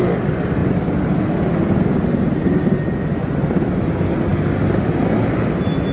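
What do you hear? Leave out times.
Motorcycle riding on the road: steady engine and road noise, with heavy wind on the microphone.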